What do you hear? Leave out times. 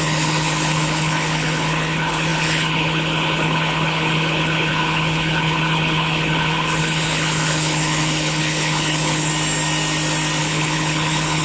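Circular saw bench running with a steady motor hum as its large blade cuts tenons in linden-wood door stiles fed through on end.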